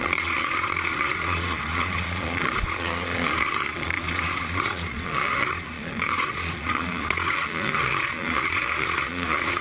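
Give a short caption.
Four-stroke race quad's engine revving up and down as it is ridden hard around a dirt motocross track, heard from the onboard camera.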